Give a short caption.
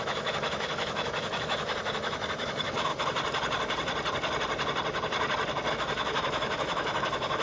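Die filer running, its file reciprocating as it cuts steel: a steady mechanical clatter.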